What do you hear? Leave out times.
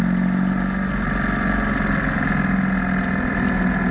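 BMW R1200 boxer-twin motorcycle engine running under way, its pitch slowly rising and falling several times as the rider opens and eases the throttle, over a steady low rumble.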